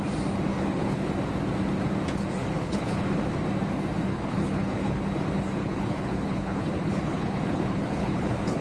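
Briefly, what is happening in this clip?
Steady airliner cabin drone inside an Airbus A319: a constant low hum with a few faint clicks.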